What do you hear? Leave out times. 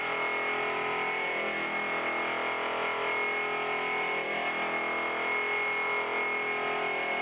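Handheld electric rotary polisher buffing metal trim, its motor running with a steady high whine.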